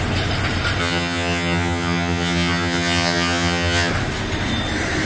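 Container freight train passing, its flat wagons rolling by on the rails in a steady rumble.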